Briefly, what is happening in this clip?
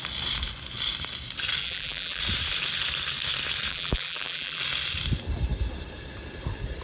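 Sliced meat sizzling and frying in a hot iron skillet, a loud, even hiss.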